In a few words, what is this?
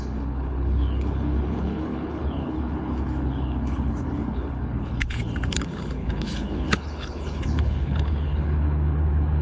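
engine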